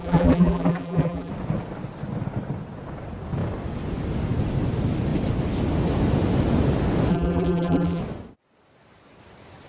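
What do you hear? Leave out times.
Thunderstorm: heavy steady rain with several sharp thunderclaps and rolling rumbles.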